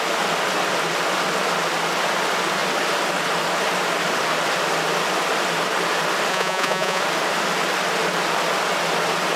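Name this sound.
sewer water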